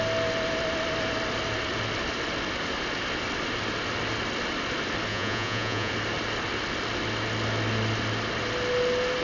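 Ambient electric guitar drone: a steady hissing wash over a low hum that comes and goes. Long sustained notes sound over it, a wavering one near the start and a lower one near the end.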